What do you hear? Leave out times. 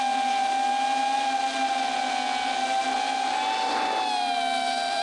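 FPV quadcopter's brushless motors and propellers whining steadily in flight, the pitch drifting slightly with throttle.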